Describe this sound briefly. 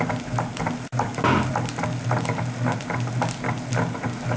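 Homemade twin-cylinder Stirling hot-air engine running, its linkage giving a fast, steady patter of small clicks over a low hum.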